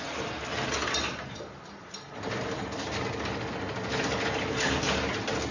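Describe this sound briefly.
ATM mechanism running, a continuous mechanical whirring and rattling with a low buzz and scattered sharp clicks.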